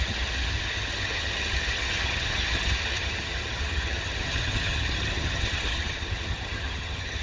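Ocean surf breaking and washing against the rocks, with wind buffeting the microphone as a low rumble. A surge is louder about four and a half seconds in.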